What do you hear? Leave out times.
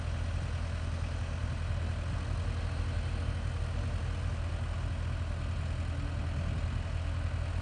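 Diesel engines of two excavators running steadily, an even, deep hum.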